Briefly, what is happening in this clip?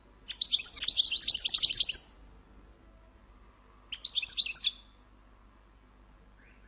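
Moroccan goldfinch (European goldfinch) singing.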